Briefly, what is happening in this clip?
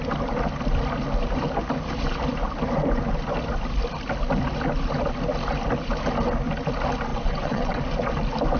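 Water rushing and lapping steadily along the hull of a fishing kayak under way on the open sea, with wind buffeting the microphone.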